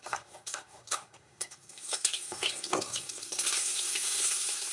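A knife chopping onions on a wooden cutting board with a few sharp knocks. About three and a half seconds in, the onions are pushed into a pot of hot melted lard and start sizzling steadily.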